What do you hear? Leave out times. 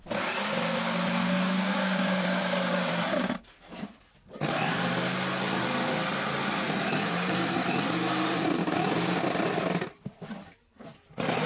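Electric jigsaw cutting a circular hole through plywood.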